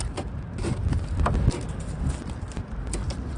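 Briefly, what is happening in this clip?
Handling noise: scattered light clicks, knocks and rustles as a hard motorcycle saddlebag is moved and a strip of adhesive Velcro tape is handled and cut with scissors.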